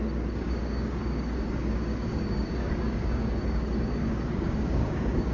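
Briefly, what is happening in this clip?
An R142-series subway train standing at the platform with its doors open: a steady hum and rumble from its onboard equipment and ventilation.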